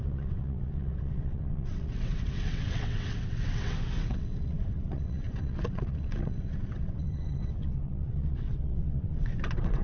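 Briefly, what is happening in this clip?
Steady low hum of the semi truck's idling engine heard inside the cab, with paper rustling and items being rummaged and scraped in a storage drawer, and a few sharp clicks.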